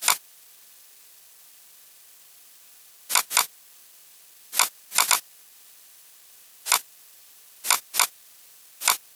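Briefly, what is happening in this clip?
Computer mouse clicks: about twenty short, sharp clicks at irregular intervals, several in quick pairs, with dead silence between them.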